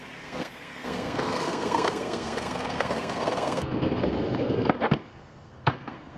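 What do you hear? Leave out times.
Skateboard wheels rolling over brick pavement, with sharp clacks from the board.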